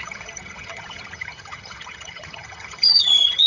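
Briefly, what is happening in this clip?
Oriental magpie-robin singing.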